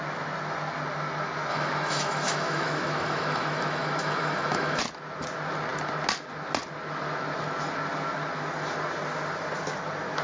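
Steady hum of a fan oven running at baking heat, with three sharp clicks or knocks about halfway through.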